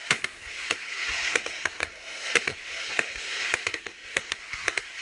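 Fireworks display: aerial shells bursting in a rapid string of sharp bangs, several a second, over a hiss that swells and fades.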